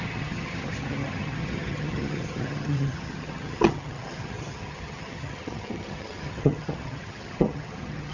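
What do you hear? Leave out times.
Steady hum of a car engine idling, with scattered sharp clicks and taps from hands handling the car body.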